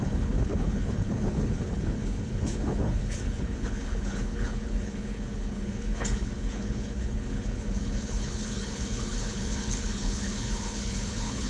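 Combine harvester engine running steadily, with a few knocks and rattles in the first half. A high whine joins about seven and a half seconds in.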